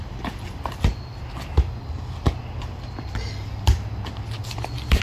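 A small ball kicked up repeatedly in foot juggling: six dull thuds at uneven intervals of roughly a second, the last the loudest.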